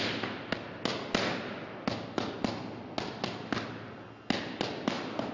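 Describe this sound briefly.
Boxing gloves striking focus mitts in quick runs of punches, each hit a sharp pop with a short echo after it.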